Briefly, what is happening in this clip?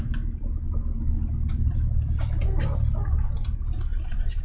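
Trading cards being handled and set down on a table: scattered light clicks and taps over a steady low hum.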